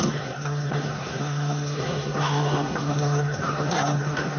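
Steady rush of water in the kitchen over a low constant hum, with a metal spoon clinking against a stainless steel bowl a fraction of a second in and again about four seconds in.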